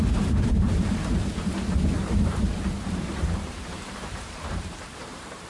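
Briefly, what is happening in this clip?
Rolling thunder.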